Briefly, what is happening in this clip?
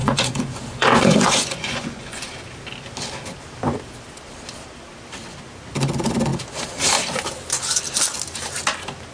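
Handling sounds of marking out and cutting sandpaper.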